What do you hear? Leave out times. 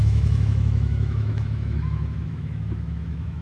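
Cars passing on a street.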